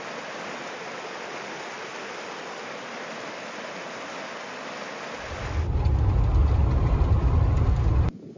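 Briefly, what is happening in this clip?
Gunnison River running: a steady rush of flowing water.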